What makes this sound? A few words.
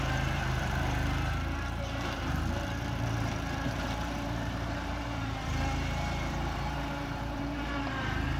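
riding mower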